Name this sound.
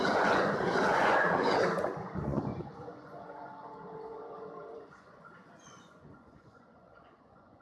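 train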